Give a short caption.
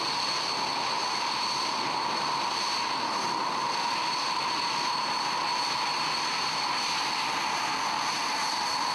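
Mirage 2000 fighter's single SNECMA M53 turbofan running at low taxi power: a steady high whine over a broad rush of jet noise.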